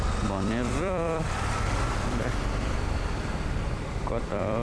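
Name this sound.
motorcycle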